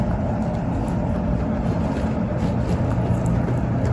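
A guinea pig chewing hay, faint scattered crunching nibbles over a steady low hum. A single sharp click comes right at the start.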